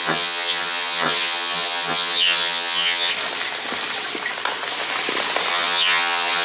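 Flour-coated chicken pieces frying in hot oil in a skillet: a steady sizzle full of crackles, with a few sharper clicks and pops.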